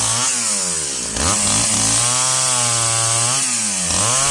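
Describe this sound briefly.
Stihl 009 two-stroke chainsaw cutting through conifer trunk wood at full throttle, its pitch dipping and recovering several times as it bogs under load.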